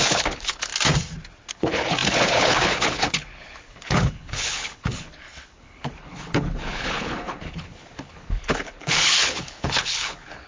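Plastic food packages being handled and set down on a folding aluminium camping table: crinkling and rustling of plastic with several sharp knocks and clunks.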